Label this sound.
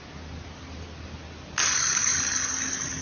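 fidget spinner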